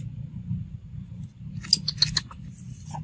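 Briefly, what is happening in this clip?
A steady low rumble like a distant motor.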